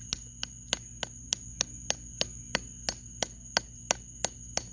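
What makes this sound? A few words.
hammer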